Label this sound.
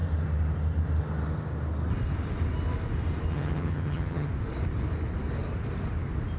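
diesel engine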